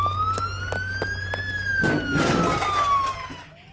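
Police siren wailing, sliding up in pitch and falling back in one long sweep, with a new rise starting near the end. Under it run quick, evenly spaced footsteps of someone running, and a rough burst of noise comes about two seconds in.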